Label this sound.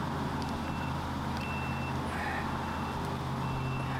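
reversing alarm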